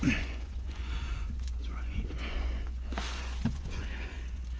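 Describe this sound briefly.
Handling noise from working on a PVC drain pipe and its rubber coupling: scattered knocks and scrapes.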